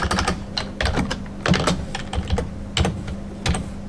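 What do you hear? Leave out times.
Typing on a computer keyboard: short, irregular runs of key clicks with brief pauses between them.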